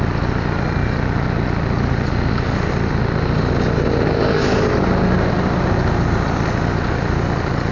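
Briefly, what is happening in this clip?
Street traffic: a steady low engine rumble, with vehicles passing by.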